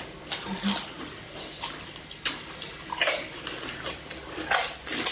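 Pani puri being eaten: crisp puri shells cracked open with the fingers, along with chewing and slurping, heard as a string of short, sharp, irregular crackles and wet mouth noises.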